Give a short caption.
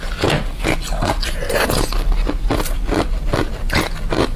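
Teeth biting and crunching through a block of clear ice, with pieces chewed up.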